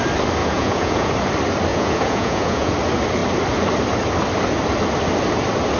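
Floodwater from an overflowing reservoir pouring over a concrete spillway and rushing as white water through a rocky channel close by: a loud, steady rush that cuts off about six seconds in.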